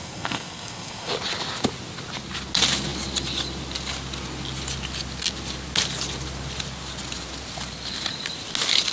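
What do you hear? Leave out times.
Bay laurel leaves being picked off the shrub by hand: a few sharp snaps as the leaf stems break, with faint leaf rustling between them.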